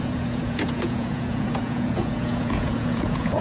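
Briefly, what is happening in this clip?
A steady low hum over faint background noise, with a few light clicks and taps scattered through.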